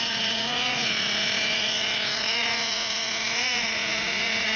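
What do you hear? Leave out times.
Small nitro engines of two radio-controlled model cars running at high pitch, revving up and down constantly as the cars are driven, the two engine notes overlapping.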